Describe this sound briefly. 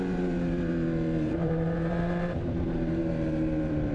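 Straight-piped sport bike engine running loud under way.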